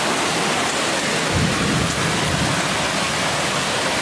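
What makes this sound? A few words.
hailstorm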